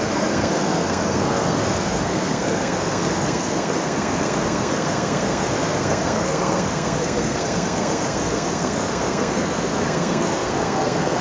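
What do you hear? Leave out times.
Heavy tropical rain pouring down in a steady, even rush.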